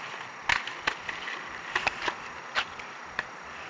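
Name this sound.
skateboard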